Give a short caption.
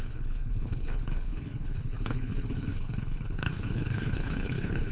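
Motorcycle engine running steadily while being ridden, with a constant low drone and road rumble.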